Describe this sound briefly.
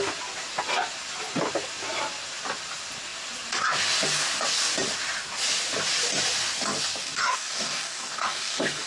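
Buffalo meat frying in a steel wok over a wood fire, with a metal spatula scraping and clinking against the pan as it is stirred.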